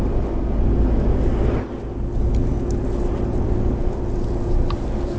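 A Renault semi-truck driving at steady speed, heard from inside the cab: a constant low rumble of diesel engine and road noise with a steady drone.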